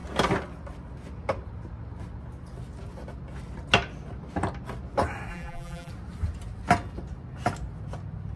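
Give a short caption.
Scattered knocks, clicks and clunks as a 1994 Yamaha Virago XV535's fuel tank is worked loose by hand and bumps against the frame and nearby parts, over a steady low hum.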